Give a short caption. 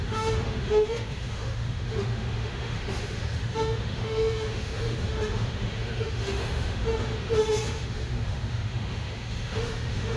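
Freight train of coal hopper cars rolling past: a steady low rumble of steel wheels on rail, with scattered clicks as wheels cross rail joints and a wavering tone that comes and goes.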